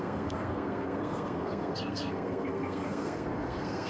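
Small birds chirping in short, high calls, several of them in quick pairs, over a steady background rumble.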